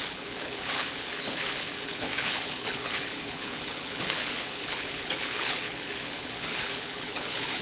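Mushrooms and vegetables sizzling in a thick cornstarch sauce in a frying pan, stirred with a wooden spatula: a steady sizzle with light scrapes and ticks of the spatula against the pan.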